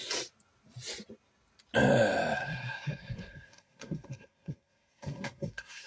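A man's short groan about two seconds in, the loudest sound. Scattered light clicks and knocks of RC-car parts being handled on a workbench come before and after it.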